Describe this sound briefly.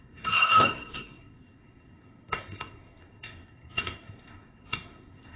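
A metal spoon clinking and tapping against a glass bowl while chickpeas and mashed potato are stirred together: a scatter of light clicks.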